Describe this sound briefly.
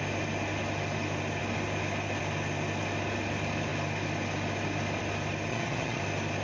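John Deere 997 zero-turn mower's diesel engine running steadily while mowing, with an even drone that holds the same pitch and level throughout.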